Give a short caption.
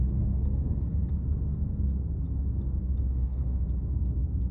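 Steady low rumble of a car driving along an open road, heard from inside the cabin: engine and tyre noise.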